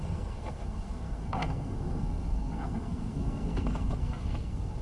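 A steady low outdoor rumble, with a few faint knocks and clicks from the camera being handled and moved.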